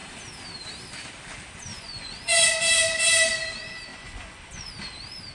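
Electric locomotive horn sounding one blast of about a second and a half, about two seconds in, over the low rolling rumble of a departing passenger train.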